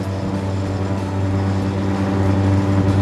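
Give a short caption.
Car interior drone of engine and road noise: a steady low hum over tyre rush, fading in and growing steadily louder.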